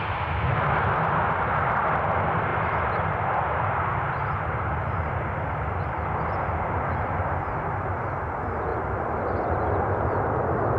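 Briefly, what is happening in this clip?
Ilyushin IL-62 airliner's four rear-mounted jet engines on landing: a loud jet whine whose high tones slowly fall in pitch as the plane passes low and touches down.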